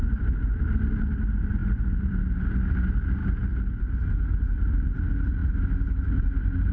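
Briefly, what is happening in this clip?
Snowmobile engine running steadily at trail speed, heard from on board the sled.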